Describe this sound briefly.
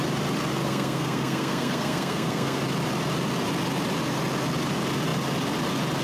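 Helicopter engine and rotor running steadily in flight, heard from inside the cabin as a loud, even drone with a constant low hum.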